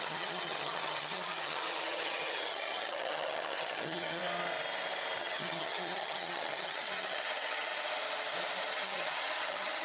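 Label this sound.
motorcycle engine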